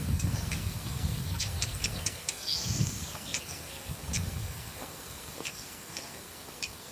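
Small birds chirping and twittering in many short high notes, over a low rumbling noise that is strongest in the first couple of seconds and fades later on.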